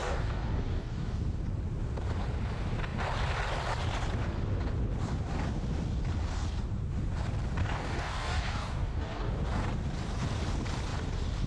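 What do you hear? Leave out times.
Wind rushing over a GoPro Hero8's microphone as the skier moves downhill, a steady low rumble.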